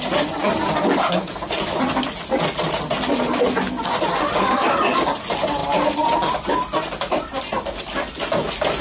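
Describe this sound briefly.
Chickens clucking at a wooden feed trough, with many short, sharp taps of beaks pecking grain.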